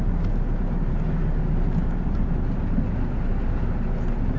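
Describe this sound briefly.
City bus driving along a street, heard from inside the passenger cabin: a steady low rumble of engine and road noise.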